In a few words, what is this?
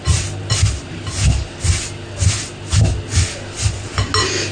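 stirring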